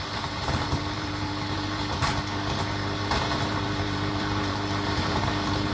tube radio shortwave longwave noise interference lightning strikes
Listening to the shortwave during a thunder storm, you can hear the lightning strikes introduce short static noises to the signal, captured on an old tube radio with a long antenna.